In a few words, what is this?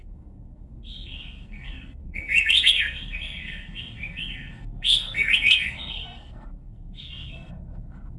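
bulbul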